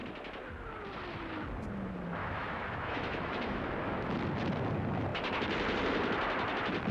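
Bursts of rapid automatic submachine-gun fire over a dense din of battle, growing louder throughout, with a whistle falling in pitch between about a half and two seconds in.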